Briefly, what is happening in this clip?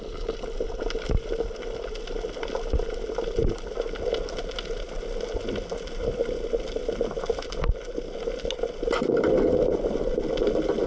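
Water sloshing and gurgling with scattered sharp knocks.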